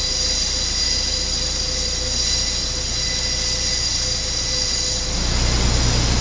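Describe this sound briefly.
Airbus A400M Atlas turboprop engines running. First comes a low drone heard inside the cargo hold.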